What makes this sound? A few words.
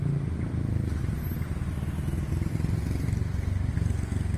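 traffic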